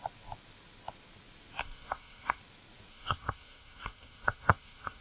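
Stylus tip tapping and clicking on a tablet screen while handwriting, about a dozen faint, irregular ticks.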